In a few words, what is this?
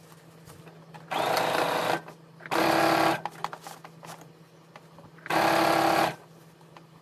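sewing machine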